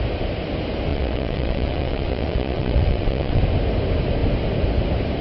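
Wind buffeting the microphone of a camera held out from a tandem paraglider in flight: a steady low rush, heaviest in the bass, with no engine.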